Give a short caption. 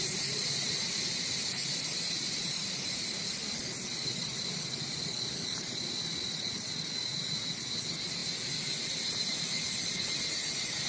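Steady chorus of insects, a constant high-pitched drone at two pitches, with a few faint clicks.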